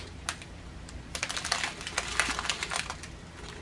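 Small plastic zip bags of round diamond-painting drills being handled and shuffled: the plastic crinkles and the drills inside rattle in quick clicks, coming in short irregular spells, busiest in the middle.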